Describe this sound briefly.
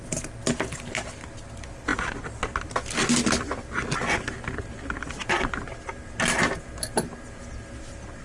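Small tools and tablet parts handled on a work surface: scattered light clicks and taps.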